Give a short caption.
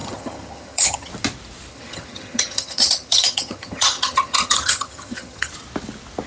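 Aluminium energy-drink can handled and its pull tab worked open.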